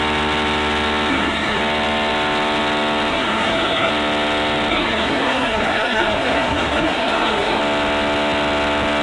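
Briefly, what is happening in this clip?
Motorboat engine running loud and steady at towing speed, its pitch drifting only slightly.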